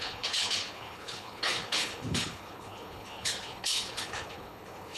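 Metal parts of a black iron trolley frame being fitted together by hand: a series of short, irregular scrapes and knocks of metal on metal.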